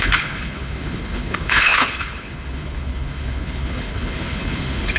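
Light metallic clicks and clinks of steel parts on a PE inline diesel injection pump being worked by hand while its tappets are pinned: a couple right at the start, a cluster about two seconds in, and a few more near the end, over a low steady hum.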